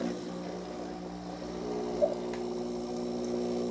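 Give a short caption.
A short beep from the Gourmia espresso machine's touch panel as the clean button is pressed.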